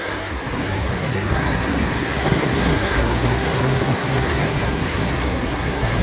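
Outdoor street ambience picked up by a phone in rainy weather: a steady hiss with a low rumble underneath. A faint high-pitched whine joins near the end.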